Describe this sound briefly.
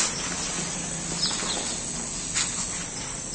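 Outdoor insect chorus: a steady high-pitched drone, with a few short chirps and scattered light clicks.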